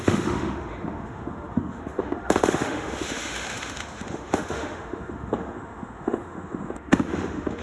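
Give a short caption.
Aerial fireworks going off in the neighbourhood: many sharp bangs and pops at irregular intervals, some coming in quick clusters.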